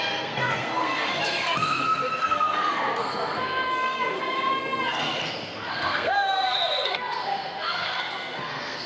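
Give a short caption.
Volleyball game sounds in a gymnasium: repeated high-pitched squeaks of shoes on the court floor and players calling out, with a few sharp hits of the ball, echoing in the large hall.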